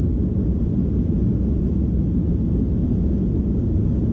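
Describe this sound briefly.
Steady low rumble inside the cabin of a Boeing 737 rolling on the runway: its jet engines running, with the wheels rolling on the pavement.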